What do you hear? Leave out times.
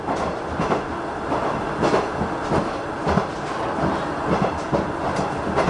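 Running sound inside a KiHa 110 series diesel railcar at speed: a steady rumble with frequent clacks of the wheels over the rail joints.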